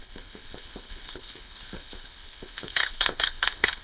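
Skirt steak sizzling on the grate of a charcoal kettle grill: a steady hiss with small crackles. Near the end comes a quick run of about ten loud, sharp clicks.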